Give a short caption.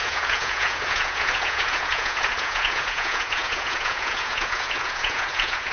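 Audience applauding: a sustained, steady round of clapping from a seated crowd.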